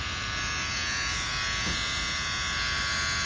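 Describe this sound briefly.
Electric beard trimmer running with a steady, even buzz as it shaves the hair off a person's head.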